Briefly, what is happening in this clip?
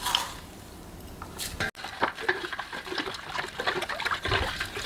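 Wooden spoon stirring liquid in a large stainless steel bowl, sloshing and swishing as coarse sea salt is dissolved into the water for water kimchi.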